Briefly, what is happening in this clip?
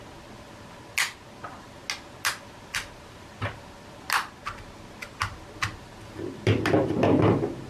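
Clear 3D-printed UV-resin rings with embedded neodymium magnets clicking together as they are snapped onto one another.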